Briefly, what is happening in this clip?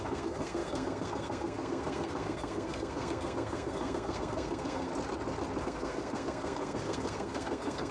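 Steam traction engine running under way, heard close up from its platform: a steady, even mechanical clatter with no break.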